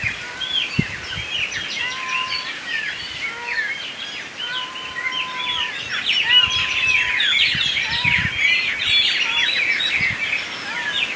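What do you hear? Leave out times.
A chorus of many songbirds chirping and singing together.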